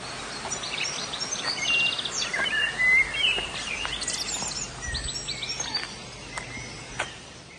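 Several small birds singing and chirping: short whistled notes, with a rapid trill about two seconds in, over a low steady background rumble. It fades away near the end.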